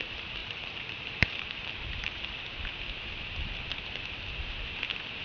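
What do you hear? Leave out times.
Steady rain falling on the nest platform, a constant hiss with scattered sharp ticks of drops striking.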